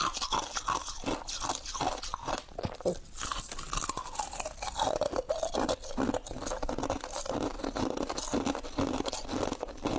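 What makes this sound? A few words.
ice chewing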